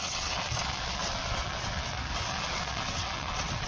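Chopped tomato frying in hot oil in a pan, a steady sizzle as the tomato gives off its water.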